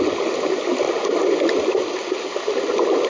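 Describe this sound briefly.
Muffled underwater water noise picked up by a submerged camera, with scattered sharp clicks.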